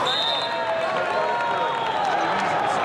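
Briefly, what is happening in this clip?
Din of a busy indoor volleyball hall: many overlapping voices of players and spectators, with volleyballs being struck and bouncing on the court now and then. Short high-pitched tones sound several times.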